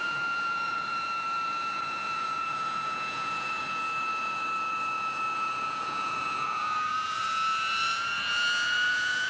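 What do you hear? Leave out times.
Gas turbine whine from the sound-fitted KR Models GT3 model locomotive's speaker, with a steady hiss beneath.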